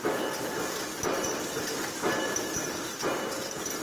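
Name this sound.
can trimming machine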